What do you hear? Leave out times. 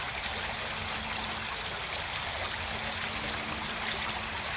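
Creek water flowing steadily over rocks, an even, continuous sound.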